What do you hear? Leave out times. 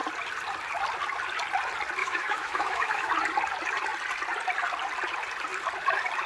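Small forest stream babbling steadily, an even rush of water with fine splashing detail and no single splash standing out.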